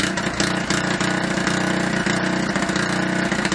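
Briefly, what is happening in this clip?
Small single-cylinder go-kart engine running steadily with a new exhaust pipe and air filter on the stock carburettor jet; the owner felt a slight hesitation in it.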